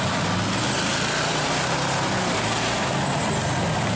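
Off-road mud truck's engine running hard at steady high revs as its tyres spin in deep mud, loud and continuous.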